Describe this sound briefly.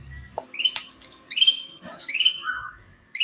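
White-rumped shama (murai batu) singing loudly and continuously, phrase after phrase of fast repeated notes, many sliding down in pitch.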